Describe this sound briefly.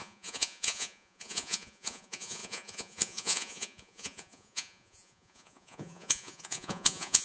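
Hands handling metal mounting hardware close to the microphone: quick, irregular clicks, taps and rattles in dense bursts with short pauses.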